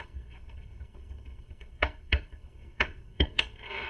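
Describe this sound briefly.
Small metal strap-end hardware being fitted onto a fabric strap by hand: scattered light clicks and taps.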